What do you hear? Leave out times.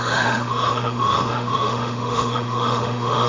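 Brastemp BWK16 16 kg washing machine running.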